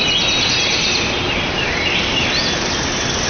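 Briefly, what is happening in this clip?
Dawn chorus of songbirds.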